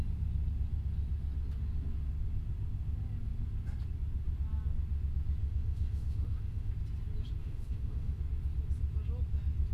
in regio train, next stop glaubitz
in a regio train - conversation of two russian women, anouncement of next stop glaubitz
soundmap d: social ambiences/ listen to the people in & outdoor topographic field recordings
Glaubitz, Germany, 18 June 2009, 11:12